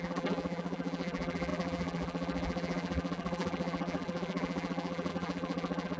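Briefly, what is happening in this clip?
Small petrol engine of a portable bandsaw sawmill running steadily, a fast, even putter.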